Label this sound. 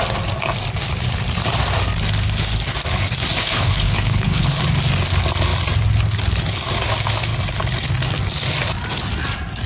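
food preparation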